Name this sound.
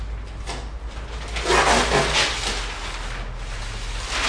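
paper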